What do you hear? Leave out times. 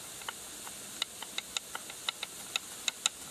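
Kitchen knife chopping green chillies on a wooden cutting board.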